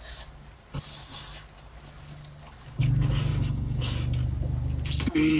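A man slurping and chewing spicy instant noodles with pork: a string of short, airy slurps and sucks. A low hum comes in about two and a half seconds in, and a short voiced 'mm' follows near the end.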